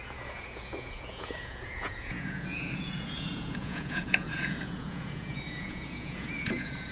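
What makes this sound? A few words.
birds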